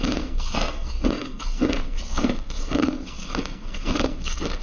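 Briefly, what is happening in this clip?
Close-up crunching and chewing of hard chunks of blue-tinted ice.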